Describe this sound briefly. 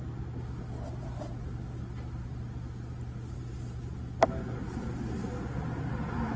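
Steady low rumble of road traffic passing the open shop front.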